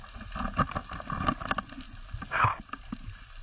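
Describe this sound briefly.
Underwater ambience on a rocky reef: a steady crackling made of many irregular small clicks. A few louder knocks and scrapes stand out above it.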